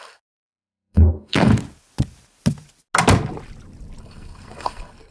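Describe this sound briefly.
A faint hiss.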